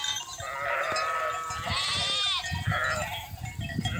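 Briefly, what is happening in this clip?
A flock of sheep bleating, many short calls from different animals overlapping and repeating all through.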